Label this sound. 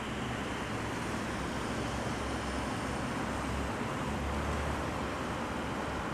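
diesel train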